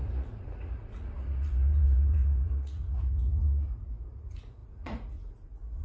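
Close-up eating sounds: chewing and small mouth clicks while eating fried tilapia by hand, with one sharper smack about four and a half seconds in, over a steady low background rumble.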